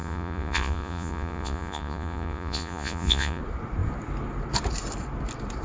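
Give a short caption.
Car driving slowly over a rough dirt desert track, heard from inside the car: a steady low rumble of engine and tyres with scattered clicks and rattles from the bumpy ground.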